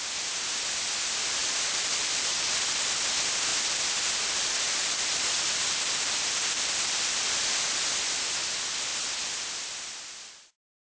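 Steady static-like hiss that swells in at the start, eases down near the end and stops about ten seconds in.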